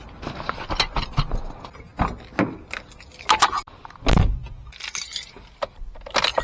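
Handling noises of getting into a car with drum gear: a run of clicks, knocks and rustles, a sharp clatter, then a car door shutting with a deep thud about four seconds in. Keys jangle as the key goes into the ignition near the end, and a short car warning beep starts just at the close.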